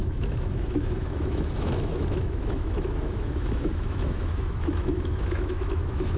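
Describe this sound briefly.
Wind buffeting the microphone while a cyclocross bike is raced over rough ground: a steady low rumble with frequent knocks and rattles from the bike.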